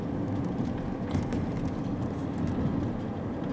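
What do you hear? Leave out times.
Steady engine and road rumble inside the cabin of a moving car, with a few faint clicks.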